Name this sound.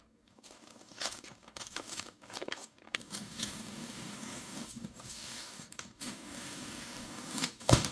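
rustling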